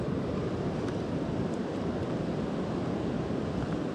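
Steady rushing of river water, an even noise with no distinct events.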